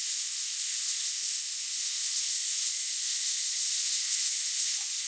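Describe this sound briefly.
Margarine sizzling as it melts and fries in a metal wok: a steady hiss.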